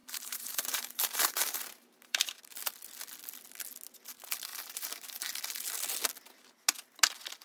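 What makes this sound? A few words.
plastic packaging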